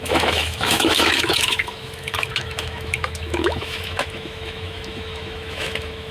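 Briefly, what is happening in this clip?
Live fish thrashing in a bucket of water.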